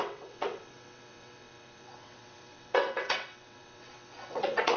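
Sharp metal knocks and clanks as pieces are set and shifted on the steel bed of a 25-ton hydraulic shop press: two at the start, two about three seconds in, and a quick cluster near the end. A steady electrical hum runs underneath.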